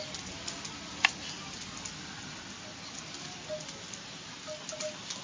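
Kitchen knife slicing limes into wedges on a wooden cutting board: faint scattered taps and clicks, with one sharper click about a second in.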